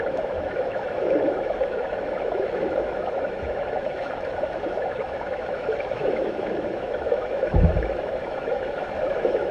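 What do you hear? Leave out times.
Muffled underwater noise of a swimming pool, heard through a submerged camera: a steady wash of water with a few faint sharp clicks.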